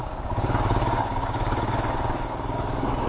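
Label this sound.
motorcycle engine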